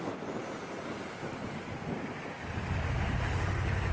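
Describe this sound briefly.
Street traffic noise.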